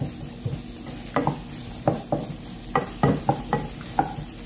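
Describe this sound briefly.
Sliced onion frying in chili oil in a hot pan, sizzling steadily, while a wooden spatula stirs and scrapes it with irregular knocks and scrapes against the pan.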